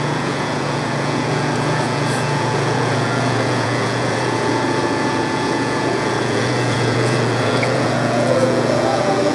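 Steady low machine hum, like a fan or air handler running, with a sharp click right at the start.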